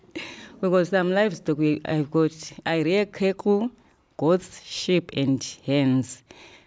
Tusimpe Pastoral Centre, Binga, Zimbabwe - where i come from...
….you are joining us during a workshop for audio documentation with the women of Zubo Trust in a round hut-shaped conference room at Tusimpe… quite at the beginning we explored the power of detailed description; how can we take our listeners with us to a place they might not know… here Lucia Munenge, Zubo’s community-based facilitator for Sikalenge gives it a try in her first recording...